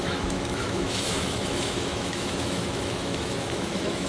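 Bacon sizzling and crackling on a hot flat-top griddle as a bacon-wrapped burrito fries, a steady hiss with small pops. A steady low hum runs underneath.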